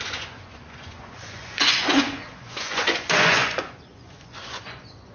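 A handful of short scrapes and clunks of a lock being worked open by hand, the keys having been lost.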